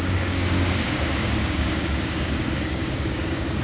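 Steady low rumble of a car heard from inside the cabin while it moves: engine and road noise.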